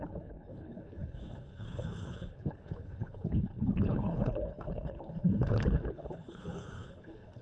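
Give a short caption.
Scuba regulator breathing heard underwater: loud rushing bursts of exhaled bubbles alternating with fainter hissing inhalations, over several breaths.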